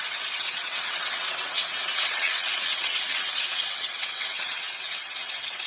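Whole tilapia shallow-frying in hot coconut oil with curry leaves: a steady sizzle that grows a little louder about two seconds in as a fish is turned over with a metal spatula.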